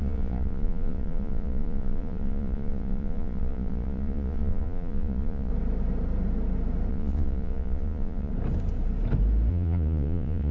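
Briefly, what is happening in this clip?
Car engine and road noise heard from inside the cabin: the car sits at a steady idle.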